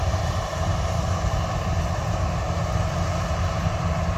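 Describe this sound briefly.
Tracked combine harvester running steadily while cutting paddy.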